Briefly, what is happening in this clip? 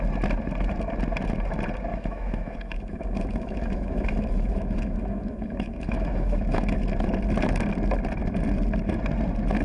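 Continuous wind rush and rumble on a mountain biker's camera microphone as the bike rolls fast along a gravel trail, with short rattles and knocks from the bumps.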